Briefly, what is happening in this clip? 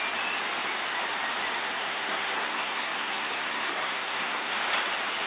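Steady rush of stream water flowing over rocks.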